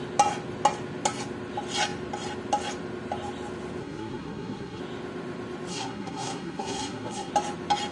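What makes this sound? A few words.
wok scraping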